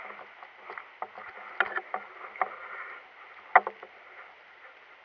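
Handling noise: a few irregular knocks and clicks over a faint rustle, the loudest two about two seconds and four seconds in, fading to a faint hiss near the end.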